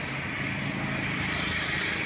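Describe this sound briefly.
A motor vehicle passes on a wet road.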